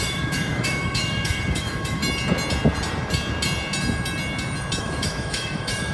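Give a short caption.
Amtrak Acela train running past and away.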